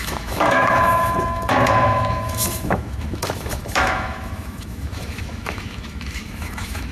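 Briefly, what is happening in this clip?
Sheets of printed paper covers being handled and leafed through by hand, with scattered light clicks and knocks over a faint low hum.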